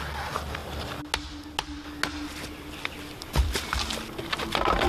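Three sharp chopping knocks, about half a second apart. They are followed by footsteps crunching and crackling through dry leaf litter and sticks.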